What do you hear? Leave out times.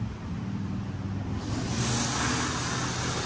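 PDQ LaserWash M5 touchless car wash spraying a car.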